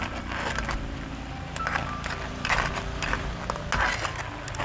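Metal spatula scraping and knocking against a wok while crabs are stirred, the shells clattering; several sharp clacks, the loudest about four seconds in.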